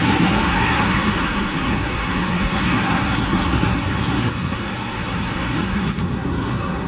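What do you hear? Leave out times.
Jet engines of an Airbus A320-family airliner during its landing roll on a wet runway.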